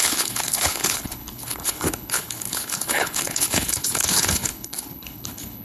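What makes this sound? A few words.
card pack wrapper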